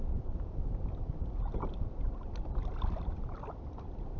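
Wind buffeting the microphone and sea water lapping against a kayak, a steady low rumble with a few faint knocks near the middle.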